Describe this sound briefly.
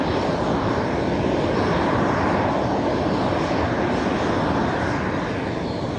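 Aero L-39 Albatros's single turbofan jet engine running at taxi power.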